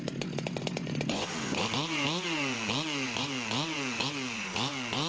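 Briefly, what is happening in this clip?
Woods-ported Husqvarna 395XP two-stroke chainsaw.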